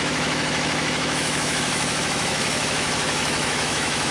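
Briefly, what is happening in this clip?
Band sawmill running steadily while its blade cuts through a large log.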